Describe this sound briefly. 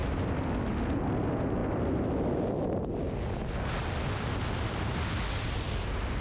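Rushing air buffeting the microphone during a parachute jump.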